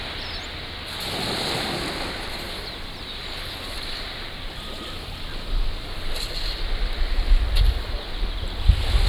Nangan Township, Taiwan - On the coast
Sound of the waves, Electric box noise
連江縣, 福建省, Mainland - Taiwan Border, 15 October 2014